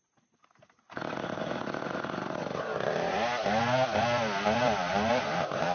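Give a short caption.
Chinese-made STIHL-branded chainsaw cutting along a plank of ulin (Borneo ironwood), held at high revs with the engine pitch wavering steadily as the chain bites.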